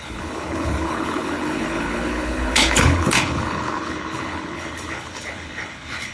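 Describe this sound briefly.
Automatic dog ball launcher.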